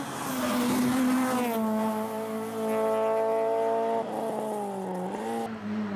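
Rally car engines at high revs through a tight bend. The engine note holds high with a few brief breaks, dips and wavers about four and a half seconds in, then climbs again near the end as another car comes on.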